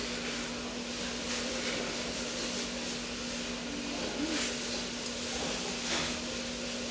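Steady mechanical hum over a background of even noise, with a few faint clicks or taps scattered through it.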